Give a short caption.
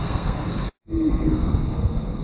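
Wind buffeting an action camera's microphone, a low uneven rumble.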